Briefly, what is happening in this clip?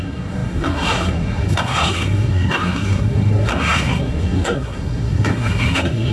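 Metal spatulas striking a hot iron tawa griddle as kidneys and kapooray are chopped for takatak, over a frying sizzle.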